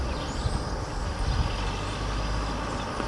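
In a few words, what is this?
birds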